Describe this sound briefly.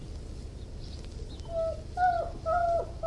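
Irish Wolfhound whining.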